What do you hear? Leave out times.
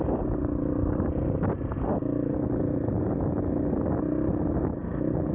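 SWM RS500R enduro motorcycle's single-cylinder four-stroke engine running under way, the note holding fairly steady and rising and falling slightly with the throttle. A few short knocks come through from riding over rough ground.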